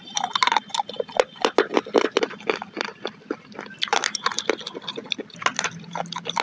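Chunks of baked clay pot being bitten and chewed: dense, irregular sharp crunches and cracks, with a bite near the start and another near the end.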